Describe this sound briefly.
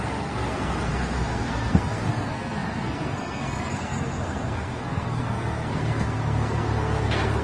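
City street traffic: a steady hum of passing road vehicles.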